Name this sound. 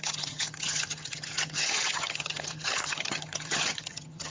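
card pack wrapper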